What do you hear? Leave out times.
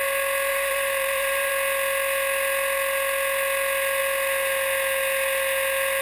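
Align T-Rex 500E electric RC helicopter spooling up on the ground.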